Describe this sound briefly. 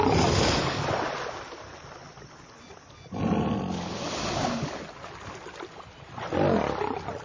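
Male lion roaring in several loud bursts.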